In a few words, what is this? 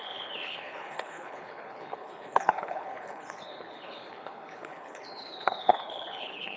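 tennis ball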